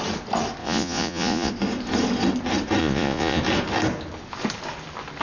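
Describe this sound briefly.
Irregular scraping and rubbing strokes with short knocks, as a sailboat's propeller shaft is worked back out through its stern tube.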